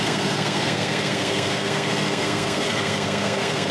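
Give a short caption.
Motorboat engine running steadily while the boat is under way: an even low drone, with a rush of wind and water over it.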